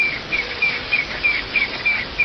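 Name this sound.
bird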